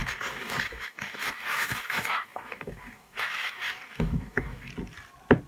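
Tissue rustling and rubbing close to the microphone as it is wiped over the face, with handling bumps and a sharp knock near the end.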